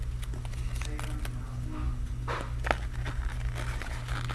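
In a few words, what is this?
wrapper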